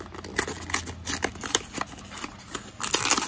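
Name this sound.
plastic bag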